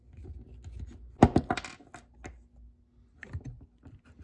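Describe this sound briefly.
Irregular light metallic clicks and clinks of an Allen key working the pulley bolt of a Shimano Ultegra rear derailleur, with small metal parts being handled.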